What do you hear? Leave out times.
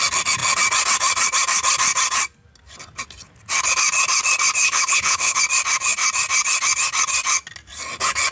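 Flat steel hand file rasping back and forth across the tip of a stainless steel wire, filing it to a point to form a hand-made fishing hook and its barb.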